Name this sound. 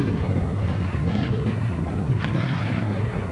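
explosions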